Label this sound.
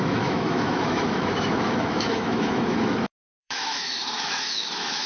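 angle grinder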